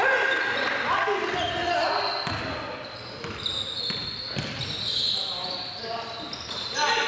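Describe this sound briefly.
Live basketball game sound in a gym: the ball bouncing on the hardwood floor, short high-pitched sneaker squeaks, and players' voices calling out, all echoing in the large hall.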